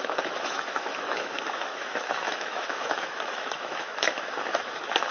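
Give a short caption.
Light rain pattering on leaves and grass: a steady hiss dotted with many small, irregular ticks.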